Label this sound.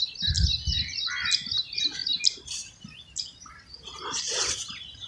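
animal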